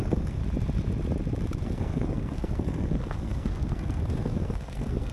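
Wind buffeting the microphone in a steady low rumble, with many small taps of rain on top.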